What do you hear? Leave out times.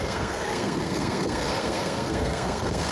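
A field of racing kart engines running on a dirt oval.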